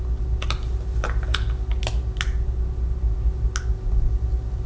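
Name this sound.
fingernail taps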